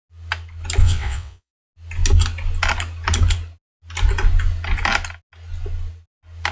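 Typing on a computer keyboard: quick runs of keystrokes in about five bursts with short pauses between them.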